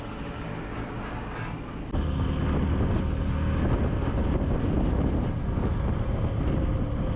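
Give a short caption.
Motorcycle engine running on the move, with wind noise on the microphone.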